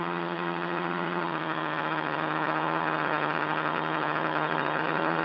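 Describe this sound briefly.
Tricopter's three electric motors and propellers whirring in flight, heard from a camera on board.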